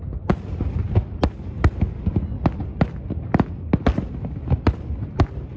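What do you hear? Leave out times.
Aerial fireworks display.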